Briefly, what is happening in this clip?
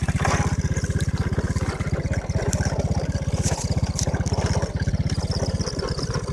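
Motor scooter engine running steadily while riding over a dirt track.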